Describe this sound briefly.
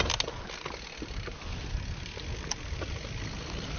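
Mountain bike rolling downhill over a dirt forest trail.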